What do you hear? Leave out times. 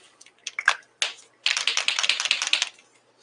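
Handling of a paint marker: scattered clicks.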